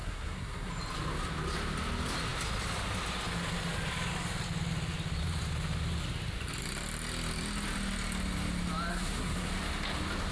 Fumin Rd., Wanhua Dist., Taipei City - Walking in the traditional market
Walking in the traditional market, Traffic sound, Before the start of the business is in preparation